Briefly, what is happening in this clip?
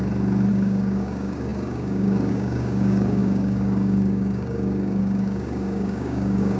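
Air-rescue helicopter's turbine engine and rotor running steadily at a constant pitch, with a strong low hum.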